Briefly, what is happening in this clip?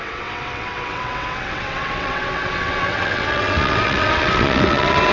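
Hitachi ZW40 compact wheel loader's diesel engine running under load, growing steadily louder as the machine pushes snow toward and past the listener.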